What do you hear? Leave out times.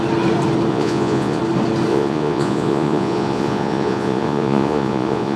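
KiHa 120 diesel railcar heard from inside while under way: a steady drone of engine and running gear with two held tones over rail rumble.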